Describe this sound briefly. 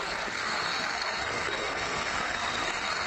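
Steady rushing of a river, loud and unbroken.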